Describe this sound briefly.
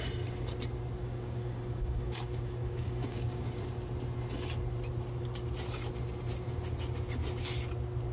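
Aerosol can of Krown rust inhibitor hissing softly as it sprays through a thin extension wand into holes drilled in a truck's rocker panel, with short pauses between bursts. A steady low hum runs underneath.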